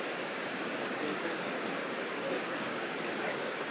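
Steady rush of a river's water running over rocks.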